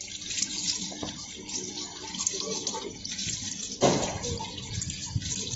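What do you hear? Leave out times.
Oil pouring from a hose into the open on-load tap changer compartment of a power transformer, a steady splash and swirl of liquid as the compartment is flushed and refilled. A faint steady hum runs underneath.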